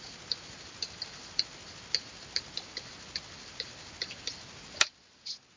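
Stylus tip tapping and clicking on a touchscreen during handwriting, irregular light clicks about three a second over a steady hiss. A sharper click about five seconds in, after which the hiss stops.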